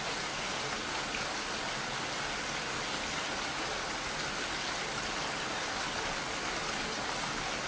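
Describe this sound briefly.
Steady rain, an even hiss with a faint patter of drops.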